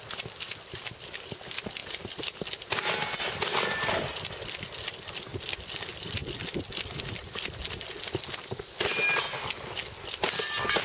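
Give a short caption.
Shotgun shots, with steel targets ringing and clanging as they are hit, in several separate groups. Steady knocking and rustling from a camera carried on the move runs underneath.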